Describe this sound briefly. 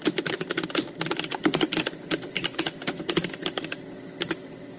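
Steady fast typing on a custom mechanical keyboard with lubricated Cherry MX Red linear switches, white blank keycaps and a clear acrylic case. It makes a dense stream of key clacks with a few short pauses.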